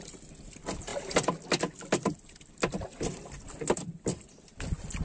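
Irregular sharp knocks and small slaps in a wooden dugout canoe, with water lapping at the hull.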